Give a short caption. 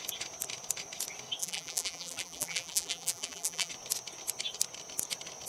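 Small pearls clicking against one another and the mussel shell as fingers scoop them out: quick, irregular clicks and rattles. A steady high-pitched whine runs underneath.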